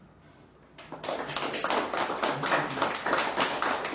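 Audience applauding, many hands clapping, starting about a second in after a short quiet pause.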